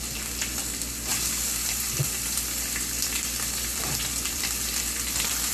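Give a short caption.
Chopped onion and capsicum frying in hot oil in a stainless steel kadai, with a steady sizzle and scattered light taps and scrapes of a silicone spatula against the pan.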